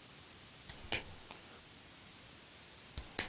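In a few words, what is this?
handling noise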